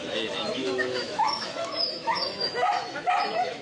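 A dog barking, about five short barks from a second or so in, over the chatter of people's voices.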